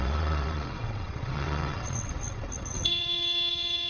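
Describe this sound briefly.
Yamaha motorcycle engine running at low speed with a steady low rumble.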